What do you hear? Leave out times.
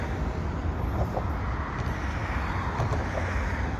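Steady rumble of road traffic on the highway bridge beside the rail bridge, mixed with the low rumble of a CN double-stack freight train moving away, its rear GE locomotive trailing.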